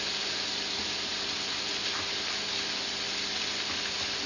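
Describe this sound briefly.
Raw prawns frying in hot oil with chopped garlic in a pan over a high flame: a steady sizzle with a low steady hum underneath.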